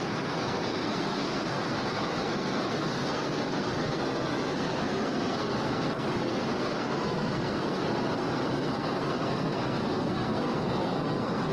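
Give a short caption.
Chinook helicopter's engines and rotors running, a loud steady noise without pause.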